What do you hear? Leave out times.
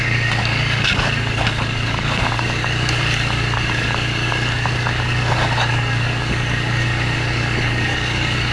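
ATV engine running steadily at cruising speed on a rough gravel trail, with scattered knocks and rattles from bumps.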